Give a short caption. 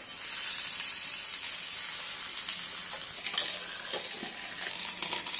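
Banana-leaf-wrapped fish parcel sizzling in oil in a frying pan.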